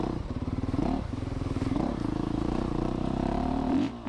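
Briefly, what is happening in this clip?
2019 Honda CRF450RX's 450cc single-cylinder four-stroke engine under load on a trail ride, its pitch repeatedly rising and falling with the throttle.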